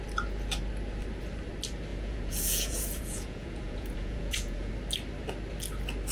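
Close-up eating sounds: wooden chopsticks clicking against a glass bowl while noodles are lifted and stirred, with chewing. About two seconds in comes a short, noisy, hissy burst, such as a slurp or crunch.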